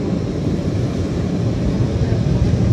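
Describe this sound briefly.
Tram running along its rails, heard from inside the car.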